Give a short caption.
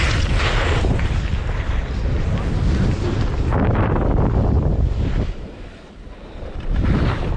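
Wind buffeting the microphone of a skier's camera as he skis downhill, with the hiss of skis scraping through snow on each turn.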